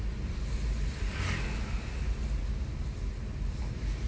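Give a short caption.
Steady low engine and road rumble heard from inside a moving car's cabin on a wet road, with a few short hisses along the way.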